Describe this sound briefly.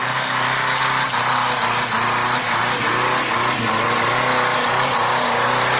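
Off-road 4x4 vehicle's engine revving up and down, growing steadily louder as it comes closer.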